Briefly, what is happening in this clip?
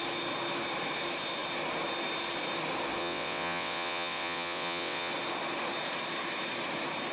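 Boeing 787's Rolls-Royce Trent 1000 turbofan engines at taxi power.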